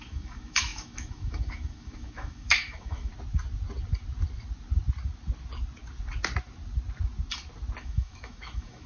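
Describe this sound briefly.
Close-miked chewing of a mouthful of seafood-boil food, with wet lip-smacks and mouth clicks. A few short hums break in.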